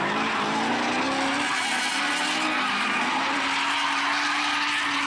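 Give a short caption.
Drift cars sliding around a track: their engines rev up and down again and again as the drivers hold the slides, with the tyres skidding and squealing.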